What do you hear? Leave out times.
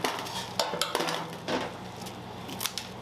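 Kitchen clatter: irregular bunches of knocks and scrapes from metal utensils against pans and a stainless-steel tray, over a steady low hum.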